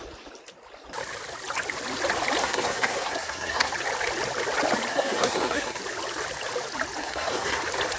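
Lake water splashing and gurgling along the hull and yellow outrigger float of a small sailing trimaran under way. It gets louder about half a second in and then runs on steadily, with a low rumble underneath.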